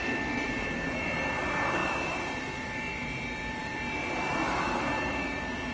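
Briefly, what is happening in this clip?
The 15 HP HSK router spindle of an Anderson Maxxis 5-axis CNC router running with a steady high whine.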